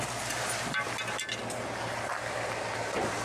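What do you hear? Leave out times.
Car driving slowly over a snow-covered road, heard from inside the car.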